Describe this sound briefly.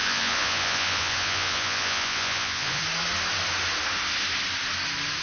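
Yamaha Exciter two-stroke snowmobile engine on PSI dual pipes with SX flatside carbs, revving up and easing off again and again while riding, its pitch climbing and falling several times. A steady rushing noise runs beneath it.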